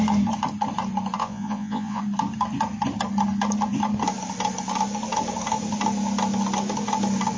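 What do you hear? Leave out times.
Wooden stick stirring thinned paint in a metal tin, knocking and scraping against the can in quick irregular clicks, over a steady hum.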